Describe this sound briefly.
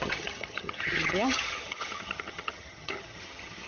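Raw chicken feet being tipped from a plastic basin into a pot of hot water.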